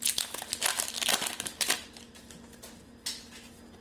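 Foil Pokémon booster pack wrapper being torn open, a rapid run of crinkling crackles for about two seconds, then one short rustle a little after three seconds in.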